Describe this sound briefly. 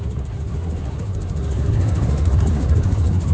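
Helicopter cabin noise in flight.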